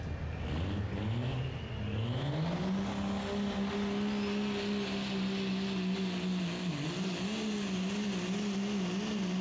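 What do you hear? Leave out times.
Turbocharged diesel pickup at full throttle on a sled pull.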